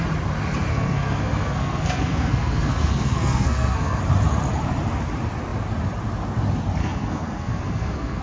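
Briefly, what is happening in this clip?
Street traffic with a heavy vehicle's engine running in a steady low rumble, and a few short air-brake hisses.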